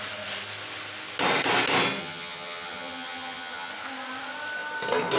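Metal spatula scraping and knocking against an iron kadai while stir-frying okra with onions and tomatoes, in two bouts of clanking, about one and a half seconds in and again about five seconds in.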